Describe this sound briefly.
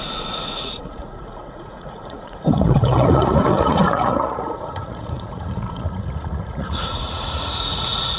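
Scuba diver breathing through a regulator underwater, about four breaths: a short hiss on each inhale.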